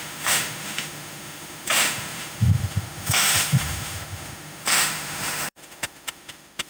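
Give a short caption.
Machete blows slashing through brush and undergrowth.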